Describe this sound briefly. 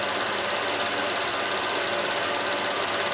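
16mm cine film projector running, its shutter and claw mechanism giving a steady, rapid mechanical clatter over a hiss.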